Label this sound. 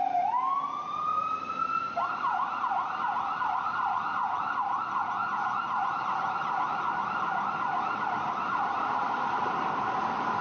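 siren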